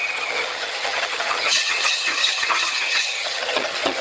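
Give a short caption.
Animal-driven Persian wheel (rehat) turning: a continuous rattling clatter of its gearing with many sharp clicks, and a high steady tone that comes and goes several times.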